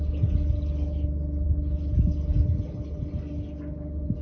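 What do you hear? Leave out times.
Boat motor running steadily at trolling speed with a low hum, with water washing along the hull and a few sharp clicks.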